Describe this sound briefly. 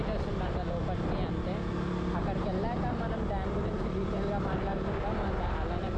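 Sport motorcycle's engine running as it is ridden, heard with wind on the microphone.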